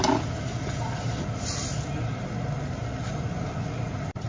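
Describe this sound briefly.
Steady low hum of a kitchen appliance under the soft scraping of a silicone spatula stirring a roux in a saucepan.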